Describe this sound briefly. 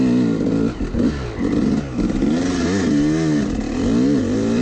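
Yamaha YZ250X two-stroke dirt bike engine being ridden hard, revving up and dropping back over and over.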